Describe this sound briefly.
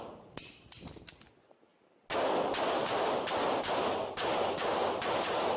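Handgun fired in three rapid strings of shots with short pauses between them, the shots ringing out in the enclosed indoor range.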